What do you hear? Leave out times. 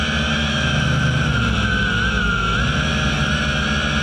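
Knocks and bumps as the drone is handled.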